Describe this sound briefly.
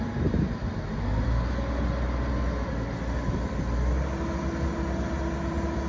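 Cat 914G wheel loader's diesel engine running as the loader drives past, its pitch dipping and rising a few times as the revs change.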